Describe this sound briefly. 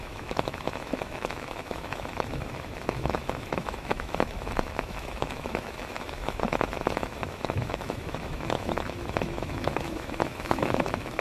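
Heavy rain falling on a tarp shelter and tent: a steady, dense patter of drops.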